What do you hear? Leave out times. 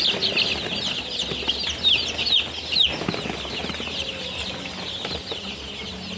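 A crowd of young native chicks peeping, many short, high, falling cheeps overlapping.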